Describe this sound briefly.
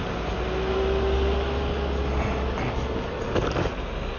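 Motor scooter engine running under a heavy low rumble, its pitch rising several times as the scooter speeds up.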